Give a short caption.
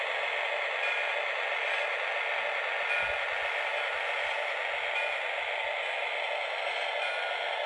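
Lionel S-2 steam turbine model locomotive with a Proto-Sound 2 upgrade running, giving a steady rushing hiss of turbine sound.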